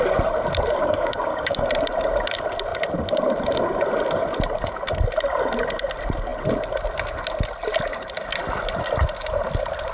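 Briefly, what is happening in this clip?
Water gurgling and sloshing around an action camera at or under the surface, with a dense crackle of fine clicks over a steady low hum.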